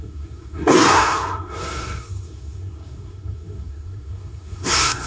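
A man breathing out hard while doing barbell squats: a strong breath about half a second in, a softer one just after, and another near the end.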